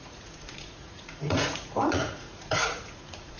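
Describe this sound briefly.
A utensil scraping and knocking in a frying pan as creamy potato gnocchi are stirred off the heat.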